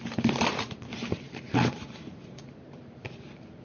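Oracle cards being handled and shuffled: dry papery rustles and a few short card slaps, the sharpest one about two seconds in.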